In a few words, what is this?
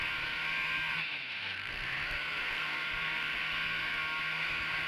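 brush cutter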